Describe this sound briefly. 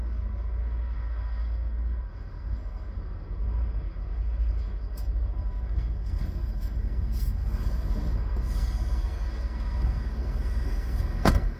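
Steady low rumble with a faint steady hum in the cab of a Freightliner Cascadia truck.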